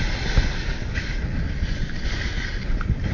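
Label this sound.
skis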